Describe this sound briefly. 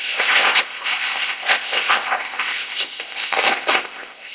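Newspaper pages rustling and crinkling in irregular bursts as a broadsheet is opened and leafed through.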